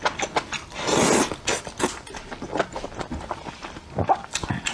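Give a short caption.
A person slurping noodles in spicy broth.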